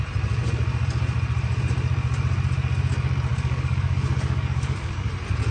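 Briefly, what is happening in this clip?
John Deere tractor's diesel engine running steadily while it pulls a small square baler through the windrow, with faint regular clatter from the baler.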